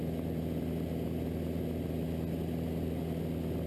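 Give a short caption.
Pitts S2A biplane's four-cylinder Lycoming engine and propeller running steadily, heard from inside the cockpit.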